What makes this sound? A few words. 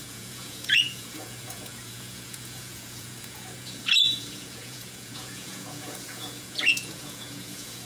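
budgie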